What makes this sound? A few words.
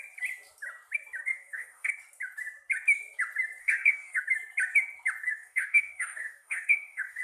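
bulbul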